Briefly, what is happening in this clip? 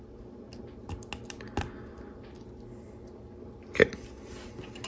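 Lego Technic plastic pieces clicking and rattling as they are handled and pressed together.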